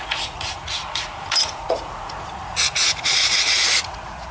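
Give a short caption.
Brass wire hand brush scrubbing a small aluminium cable clamp in short, quick strokes.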